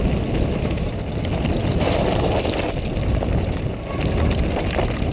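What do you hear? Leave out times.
Wind buffeting the microphone of a helmet camera on a mountain bike riding fast downhill, over a steady crunch of tyres on loose stones and gravel, with frequent sharp rattles and knocks as the bike jolts over rocks.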